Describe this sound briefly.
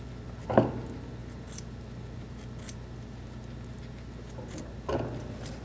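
Guinea pig biting and crunching a carrot: scattered short, crisp crunches, with a few louder knocks.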